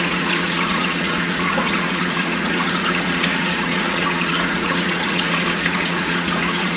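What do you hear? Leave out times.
Aquarium filter running: a steady trickle and bubbling of circulating water over a constant low hum.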